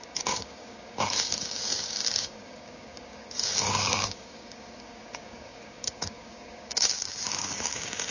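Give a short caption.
Stick (arc) welding on thin steel pipe: the flux-coated electrode's arc crackling and sputtering.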